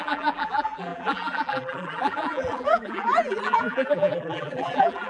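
Several people laughing and chuckling at once, with bits of chatter mixed in.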